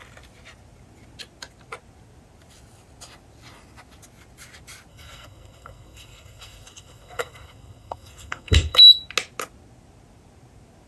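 Plastic housing of a handheld JAXWQ stud scanner being handled, with light clicks and rubs. About eight and a half seconds in, a cluster of sharper clicks comes as its buttons are pressed, with one short high beep from the scanner.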